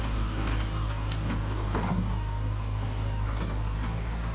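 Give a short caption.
JCB backhoe loader's diesel engine running steadily as the backhoe digs, with a few clunks scattered through.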